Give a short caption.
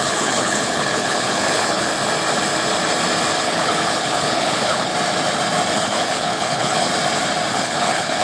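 New Holland TX64 Plus combine harvester running steadily under load while cutting and threshing barley: a dense, even machinery noise with several faint steady whines.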